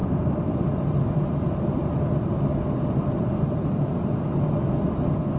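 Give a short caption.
Steady cabin noise of a Boeing 737-800 in cruise: the rush of airflow and the drone of the engines, with a few constant hum tones, heard inside the cabin.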